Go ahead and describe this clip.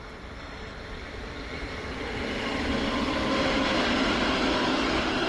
Sound effects > Vehicles
Tram 2025-10-27 klo 20.13.01
Sound recording of a tram passing by. Recording done in Hallilan-raitti, Hervanta, Finland near the tram line. Sound recorded with OnePlus 13 phone. Sound was recorded to be used as data for a binary sound classifier (classifying between a tram and a car).
Finland, Tram